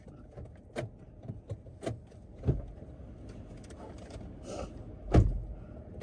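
A string of short knocks and thumps inside a car cabin over a low steady hum, the heaviest thump about five seconds in.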